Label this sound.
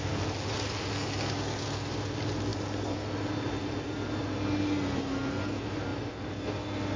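excavator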